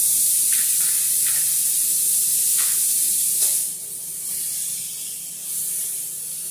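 Raw seasoned shrimp sizzling in a hot buttered pan right after being dropped in: a loud, steady hiss that drops to a quieter sizzle a little after three and a half seconds in, with a few faint pops.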